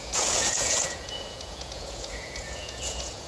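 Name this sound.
sticks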